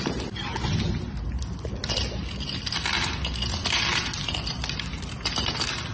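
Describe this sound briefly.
A cat and a duck eating dry kibble from a plastic bowl: steady, uneven crunching with the pellets clicking and rattling as the duck's bill works through them. A brief loud clatter comes just before the cut to the feeding.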